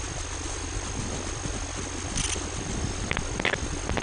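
Muffled, steady low rumble of wind and airflow on the open ultralight aircraft in flight, with three sharp clicks or knocks in the last second.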